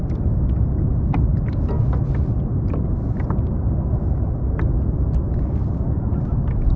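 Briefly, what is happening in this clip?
A boat motor running steadily while the boat is under way, with water slapping against the hull in quick irregular taps.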